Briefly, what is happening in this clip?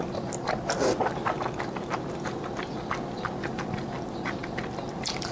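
Close-up mouth sounds of someone eating a thick, chewy starch noodle (fen haozi) from chili-oil broth: wet chewing clicks throughout.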